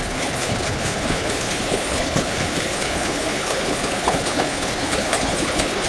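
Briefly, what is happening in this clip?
Model Hymek diesel locomotive running along the layout with a rake of mineral wagons: a faint steady motor hum.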